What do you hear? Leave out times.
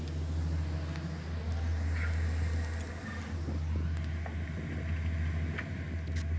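Steady low drone of the rescue ship's engines, with a few light knocks.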